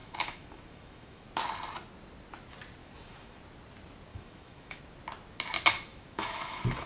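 Short plastic clicks and scrapes as propellers are screwed down by hand onto the motors of a DJI Phantom 2 Vision+ quadcopter, in a few scattered bursts that come thickest near the end.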